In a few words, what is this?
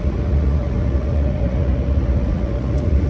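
outdoor ambience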